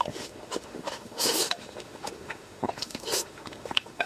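Close-miked chewing of a mouthful of rice and stir-fried chili peppers, with wet mouth clicks and smacks throughout and two louder, squelchier bites about one and a half seconds and three seconds in.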